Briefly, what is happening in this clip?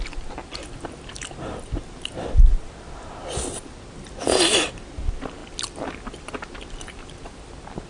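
Close-miked eating sounds of cheese tteokbokki: soft chewing, lip smacks and small wet clicks.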